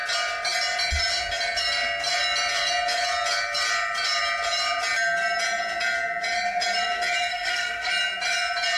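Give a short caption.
Temple bells ringing on and on in rapid clanging strokes, with many overlapping bell tones sounding together.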